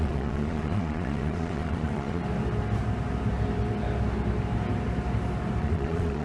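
Ferry's engines running steadily: a low rumble with a steady hum over it.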